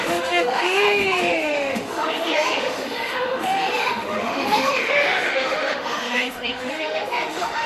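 Classroom chatter: many children's and adults' voices talking over one another at once, with no single speaker standing out.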